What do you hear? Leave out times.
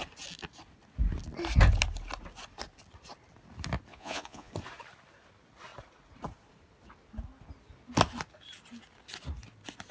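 Clear plastic toy packaging being handled and pulled apart by hand: irregular crinkles and sharp clicks of thin plastic.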